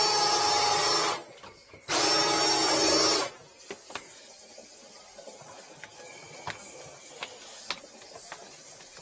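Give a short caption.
Power drain snake running, spinning its cable inside a clogged kitchen-sink drain pipe with a steady motor whine.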